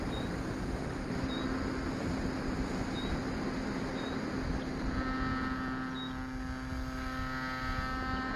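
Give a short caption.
Motor and spinning propeller of an E-flite Apprentice RC plane in flight, heard from a camera mounted on the airframe: a steady drone mixed with rushing air.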